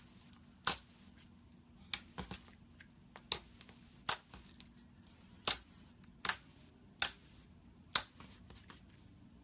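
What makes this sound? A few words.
slime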